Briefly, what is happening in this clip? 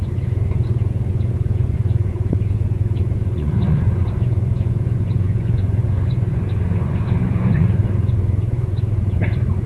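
Honda EX5 underbone motorcycle's small single-cylinder four-stroke engine running hard under load as it struggles for grip up a slippery mud hill.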